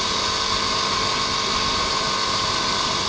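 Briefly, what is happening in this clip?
Motorcycle engine running at a steady cruising speed, its note holding one pitch, under a constant rush of wind and road noise on the bike-mounted microphone.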